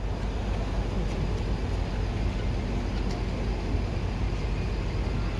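Large diesel coach engine idling: a steady low rumble that holds even throughout.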